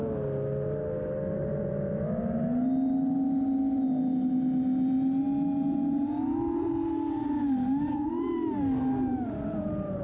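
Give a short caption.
FPV quadcopter's brushless motors (DYS Samguk Wei 2300kV) and propellers whining loudly, the pitch sweeping up and down with the throttle, over a haze of wind rush.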